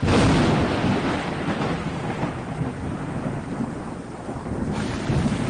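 A loud thunderclap breaks out about a third of half a second in and rumbles on over steady rain. The thunder swells a second time near the end.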